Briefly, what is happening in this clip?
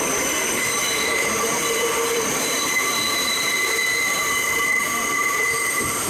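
Steel wheels of an R62A New York City subway car squealing steadily with several high tones sounding together, over the rumble of the moving train, heard from inside the car.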